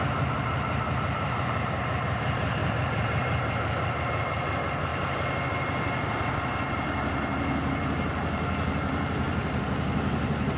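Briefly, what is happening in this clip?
Diesel engine of the Myanmar Railways DF-class locomotive DF.2092 running steadily with a low throb as it pulls a passenger train slowly out of the station and past close by.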